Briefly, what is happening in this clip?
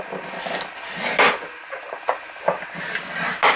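A plastic scoring tool scraping along the grooves of a paper scoreboard as cardstock is scored, in several short strokes. Sharp taps come from the sheet being turned and set back on the board.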